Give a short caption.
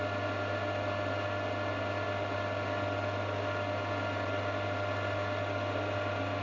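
Milling machine running steadily, its spindle driving a spot drill down through a metal plate: a constant low motor hum with a steady mechanical whine over it.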